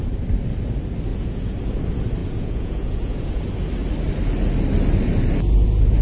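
Wind blowing on the microphone over a steady rush of surf, with a strong low wind rumble coming in suddenly about five and a half seconds in.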